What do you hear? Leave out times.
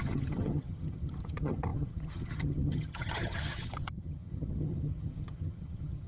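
Water splashing as a hooked sheepshead thrashes at the surface and a landing net is dipped in and lifted out with the fish, over steady wind rumble on the microphone.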